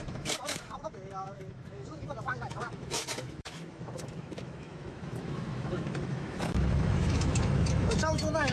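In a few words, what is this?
impact wrench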